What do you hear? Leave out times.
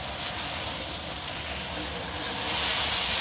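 N scale model train, a brass locomotive pulling passenger cars, running round a curve.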